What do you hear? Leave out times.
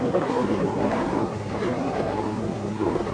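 Rough sea.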